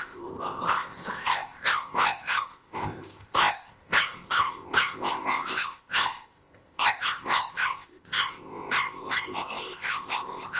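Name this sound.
dog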